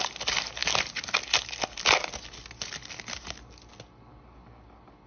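Foil wrapper of a Panini Donruss Optic trading-card pack being torn open and crinkled by hand: dense, crackly rustling that stops about three and a half seconds in.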